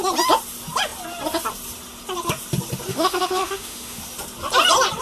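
Indistinct background voices, high and wavering in pitch, coming in short scattered phrases over a faint steady hum.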